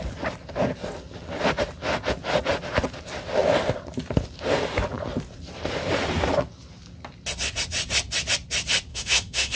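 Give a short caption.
Bristle shoe brush scrubbing cleaning foam over a white leather sneaker in quick, even strokes.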